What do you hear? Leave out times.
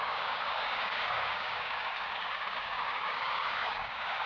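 Steady rush of fast-flowing river water that slowly fades.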